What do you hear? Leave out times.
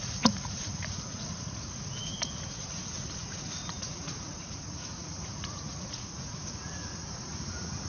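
Outdoor ambience under a steady high hiss.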